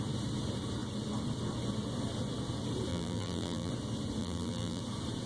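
Steady rushing noise from a teppanyaki grill station: the overhead exhaust hood running over the hot griddle while meat cooks on it.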